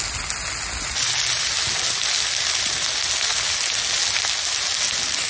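Burgers and onions sizzling in a frying pan on a portable gas camping stove: a steady hiss with small scattered pops.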